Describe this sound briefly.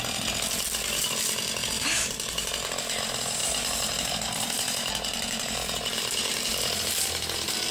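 Two-stroke petrol chainsaw running steadily as it cuts through small dry saplings at their base.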